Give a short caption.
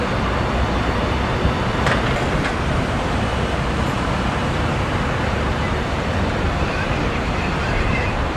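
Steady road traffic noise from cars on the carriageway.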